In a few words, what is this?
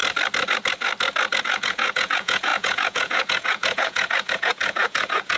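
hand saw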